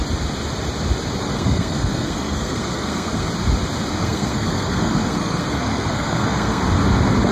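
Steady rushing noise with a flickering low rumble, swelling slightly near the end.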